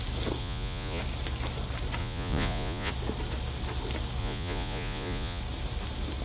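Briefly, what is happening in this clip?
Pork belly sizzling on a grill pan, a steady hiss with scattered small crackling pops, over a steady low hum.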